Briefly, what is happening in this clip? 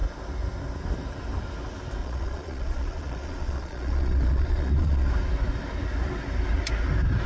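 Road traffic.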